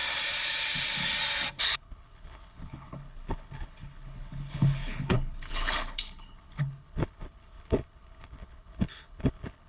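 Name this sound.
aerosol spray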